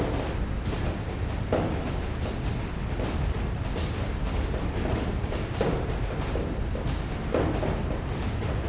Raining in A Coruña recorded from a seventh floor. The microphone was pointing at a inner courtyard.